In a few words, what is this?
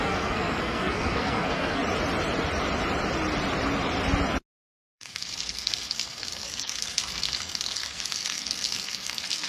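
flood water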